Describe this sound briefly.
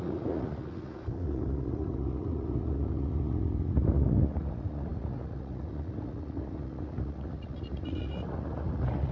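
Small motorcycle engine running steadily while riding, with road and wind noise.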